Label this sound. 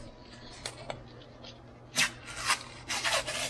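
drywall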